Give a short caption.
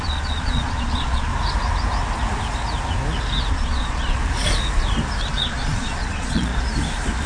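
Small birds twittering in many short, high chirps over a low steady rumble.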